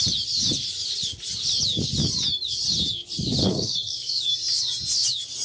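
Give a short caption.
A colony of baya weavers chattering at their hanging nests.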